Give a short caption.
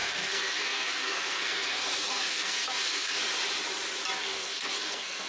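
Chopped tomatoes, onions and green chillies sizzling in hot oil and ghee in a pressure cooker while a steel slotted spatula stirs them.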